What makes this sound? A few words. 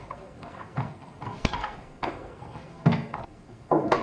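machine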